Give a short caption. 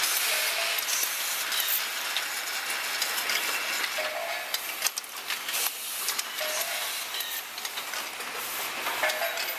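Automated faucet assembly machine running: a steady mechanical clatter and hiss.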